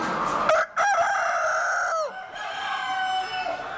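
Rooster crowing, starting just under a second in: a long held call that drops sharply in pitch just after two seconds, followed by a second, lower drawn-out note.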